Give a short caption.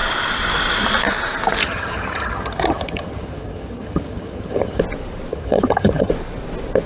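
River water rushing over rocks.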